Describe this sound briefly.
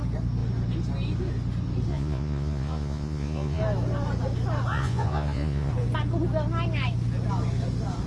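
A boat's engine running with a steady low drone, with people talking in the background.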